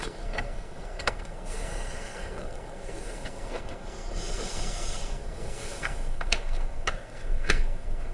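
Folded paper being handled on a table: short spells of rustling and crinkling with scattered small clicks, over a low steady hum.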